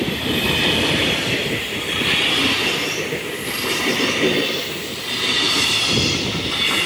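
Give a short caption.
Freight train of empty bogie flat wagons passing close by over a level crossing: a continuous rumble and clatter of steel wheels on the rails.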